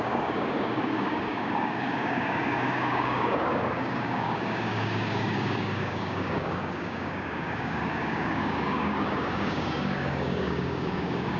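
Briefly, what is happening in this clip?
Continuous loud vehicle noise with a low engine hum.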